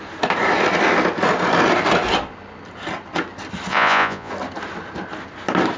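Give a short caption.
A dull scalpel blade scraping along the taped seams of a cardboard box in two long strokes, barely cutting through.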